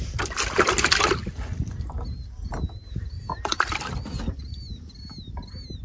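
Fish splashing in a bucket of water, in two brief bursts about half a second in and about three and a half seconds in, as the catch thrashes in a wire keep basket.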